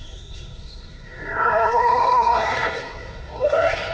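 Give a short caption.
Kendo kiai.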